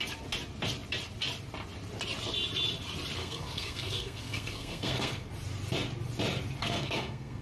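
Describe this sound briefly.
Metal spatula clanging and scraping against a wok in quick runs of knocks as fried rice is tossed, over a steady low hum.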